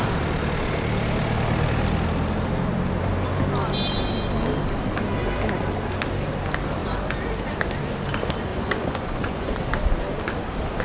Soundscapes > Urban
LNDN SOUNDS 042
Recordings from near a street market stall in a mostly Indian / Bangladeshi neighborhood of London. Quite noisy and chaotic. Recorded with a Zoom H6
neighbourhood, city, bustling, market, london